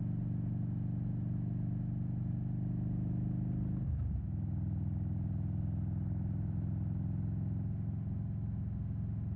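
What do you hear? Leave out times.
Harley-Davidson Road King Classic's 96-cubic-inch V-twin, with S&S cams and Rush Big Louie mufflers, running steadily under way.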